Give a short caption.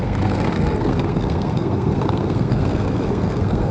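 Steady, loud noise of aircraft running on an airport apron.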